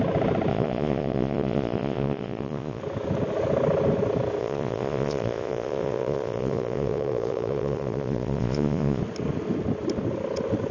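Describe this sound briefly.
Two sendaren, Javanese kite hummers whose stretched plastic-film ribbons vibrate in the wind, droning together at two different pitches as a deep, steady, rumbling hum ("gludog"). The drone wavers slightly and swells and fades with the wind.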